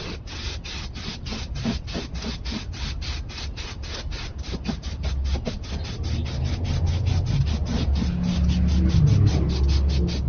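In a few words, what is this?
spray can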